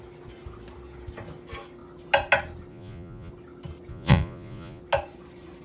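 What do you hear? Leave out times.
Chef's knife knocking on a wooden cutting board as peeled garlic cloves are smashed and chopped: about six separate knocks, two of them deeper thumps.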